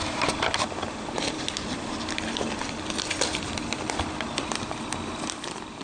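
Plastic zip bags holding silver bullion coins crinkling as they are handled, with many irregular small sharp clicks and crackles.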